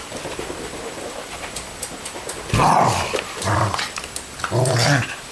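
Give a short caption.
Corgis play-fighting, an adult and a puppy.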